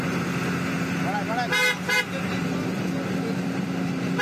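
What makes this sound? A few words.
bus horn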